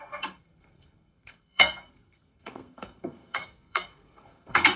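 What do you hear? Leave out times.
Cutlery and serving utensils clinking and knocking against china plates: an irregular string of sharp clinks, some ringing briefly.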